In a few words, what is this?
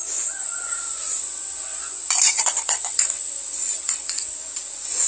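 spray can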